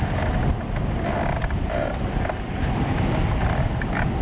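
Loud rush of airflow buffeting the microphone on a Bautek Skycruiser microlight trike gliding with its engine shut off and propeller stopped, so no engine is heard. Irregular creaks and rattles from the trike's airframe come and go over the wind.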